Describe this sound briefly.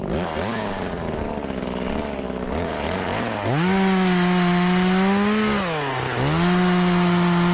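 Small gas two-stroke chainsaw idling.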